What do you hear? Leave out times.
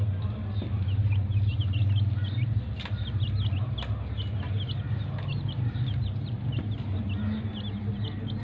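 Young chicks peeping continuously, many short high chirps overlapping, over a steady low hum. A few sharp clicks stand out.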